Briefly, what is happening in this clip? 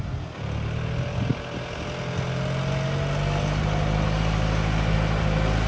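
Yanmar EF725T 72-horsepower diesel tractor engine running while working a field.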